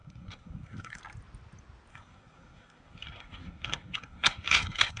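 Cocktail poured from a stainless steel shaker into a stainless steel cup of ice, a faint trickle. From about three seconds in comes a quick run of metallic clinks and ice rattling in the shaker as it is jiggled empty, loudest near the end.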